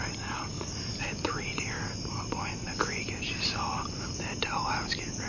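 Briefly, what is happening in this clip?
A man whispering in short, breathy phrases, with a steady high-pitched insect drone behind.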